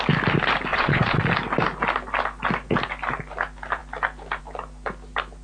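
Audience applauding, the clapping dense at first, then thinning to scattered single claps and stopping about five seconds in.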